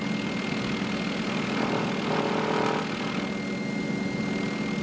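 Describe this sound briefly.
MD 530F light helicopter in flight, its turboshaft engine and rotors running with a steady whine and hum as heard inside the cabin.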